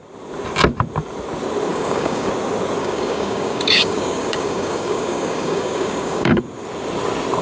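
A large knife chopping carrot on a wooden cutting board: a sharp chop at the start, two lighter chops about a second later, and another hard knock on the board about six seconds in, over a steady hiss.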